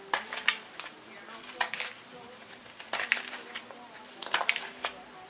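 Knife blade shaving a small wooden stick as it is whittled: short, crisp scraping cuts in small clusters, a few strokes every second or so.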